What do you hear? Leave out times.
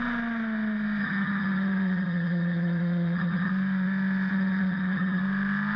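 BMW HP4's inline-four engine, heard from onboard at speed.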